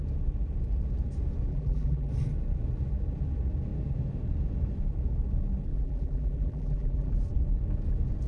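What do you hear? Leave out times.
Haval Jolion car driving, giving a steady low rumble of engine and road noise, with a few faint light ticks.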